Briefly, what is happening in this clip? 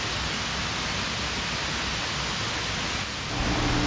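Steady, even rushing noise of the outdoors.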